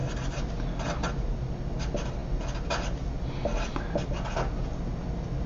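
Sharpie fine-point marker writing on paper: a run of short, irregular strokes as words are written out.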